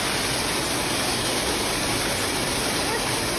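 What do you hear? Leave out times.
Steady rush of water from a stream and waterfall.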